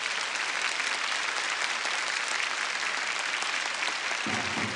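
Stadium crowd applauding, a dense steady clapping; a low rhythmic thumping sets in near the end.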